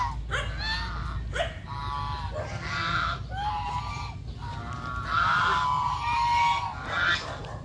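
A flock of white domestic geese honking loudly and repeatedly, many calls overlapping in a noisy chorus.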